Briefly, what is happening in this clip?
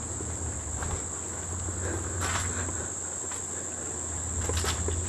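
Steady, high-pitched chorus of insects in the surrounding woods, with a couple of faint taps.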